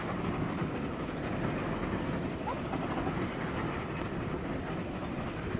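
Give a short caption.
Distant steam-hauled passenger train, led by BR Standard Class 8 Pacific 71000 'Duke of Gloucester', crossing a viaduct.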